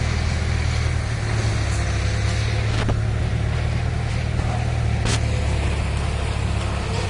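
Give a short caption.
A steady, low engine rumble.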